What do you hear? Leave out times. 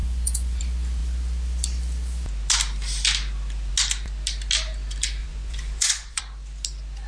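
Computer keyboard keys clicking in short, irregular runs as commands are typed into a terminal, over a steady low hum.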